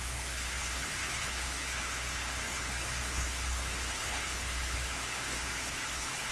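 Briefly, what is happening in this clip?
Oxy-fuel cutting torch hissing steadily as it cuts through a steel plate.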